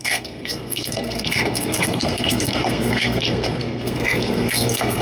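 Dogs licking and chewing a brain-shaped treat: irregular wet smacks and clicks of tongue and jaws, a few of them louder.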